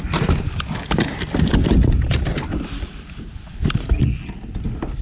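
A landed bass flopping on the carpeted deck of an aluminium fishing boat, giving a string of irregular thumps and knocks as it is handled and picked up.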